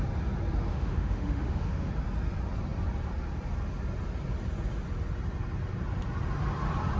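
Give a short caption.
Steady road and engine rumble heard inside a car cabin at highway speed.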